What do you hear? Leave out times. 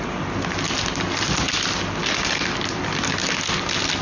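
Clear plastic bag wrapping crinkling and rustling as chemical bottles are unwrapped and handled, in two spells of rustling with a few sharp clicks and knocks between them.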